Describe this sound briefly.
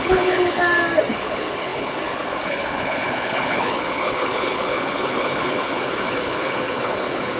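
Handheld hair dryer blowing steadily, a rushing air noise with a thin steady whine, its level rising and falling a little as the dryer is moved about over the hair.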